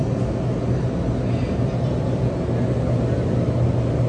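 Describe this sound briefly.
Steady low hum of supermarket refrigerated display cases and ventilation.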